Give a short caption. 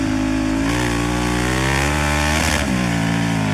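Honda Transalp XL750's parallel-twin engine running under way, its pitch rising and falling as the throttle is opened and closed.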